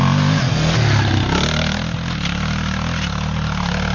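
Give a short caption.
1990 Yamaha Warrior 350 ATV's single-cylinder four-stroke engine running as it is ridden, revving up and falling back again and again under changing throttle.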